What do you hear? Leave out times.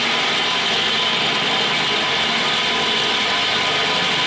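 Drill press boring a hole through a steel mounting plate with a twist bit: a loud, steady drilling noise of motor and cutting edge.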